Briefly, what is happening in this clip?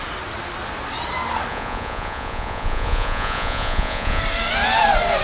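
EMAX Hawk 5 five-inch FPV racing quadcopter in flight: the whine of its brushless motors and propellers rises and falls in pitch as the throttle changes.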